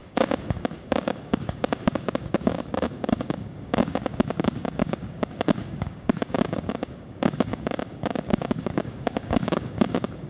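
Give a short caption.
Fireworks display.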